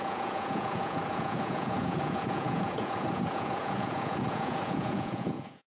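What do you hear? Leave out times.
A motor vehicle engine running steadily.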